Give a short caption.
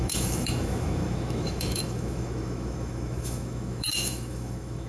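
Metal spoon clinking against the bowl and the fork resting in it while dried oregano is spooned in: a few scattered light clinks.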